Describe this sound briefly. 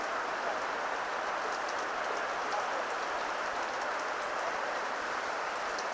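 Heavy rain falling steadily on pavement and foliage, a constant even hiss with scattered drip ticks.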